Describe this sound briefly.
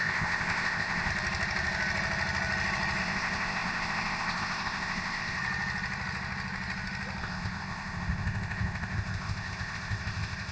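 Hand tractor's single-cylinder diesel engine chugging steadily under load as it pulls a disc plow through the field.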